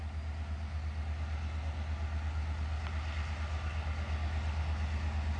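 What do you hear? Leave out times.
Slovenian Railways class 644 diesel-electric locomotive approaching with a goods train, its engine running with a low, even throb that grows steadily louder as it nears.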